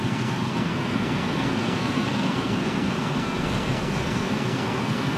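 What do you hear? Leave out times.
A train passing close by.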